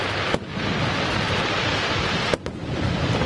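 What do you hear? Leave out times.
Aerial fireworks shells bursting in a dense, continuous barrage.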